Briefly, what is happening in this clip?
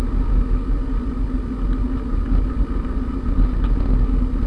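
Wind rumble on the microphone and tyre noise on asphalt from a bicycle descending a paved road at speed, steady throughout, with a few faint clicks.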